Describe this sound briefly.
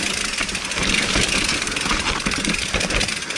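Mountain bike ridden fast downhill over a dirt trail: steady tyre and rolling noise with frequent knocks and rattles of the bike as it runs over bumps, rocks and roots.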